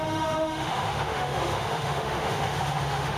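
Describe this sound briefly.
Diesel railcar engine running steadily as the train moves slowly, heard from inside the carriage as a continuous low hum.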